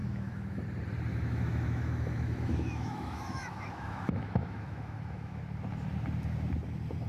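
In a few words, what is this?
fireworks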